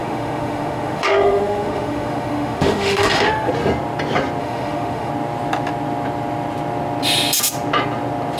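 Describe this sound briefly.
TIG welding arc: a steady hum with a few short sharp bursts and clicks.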